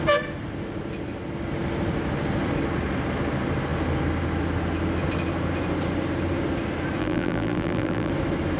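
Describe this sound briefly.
Steady street traffic: vehicle engines running and passing, with short horn toots now and then.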